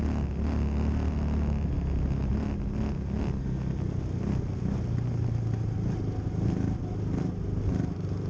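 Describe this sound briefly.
Quarter midget race car's small single-cylinder engine running hard on track, its pitch rising and falling as the throttle comes on and off through the corners.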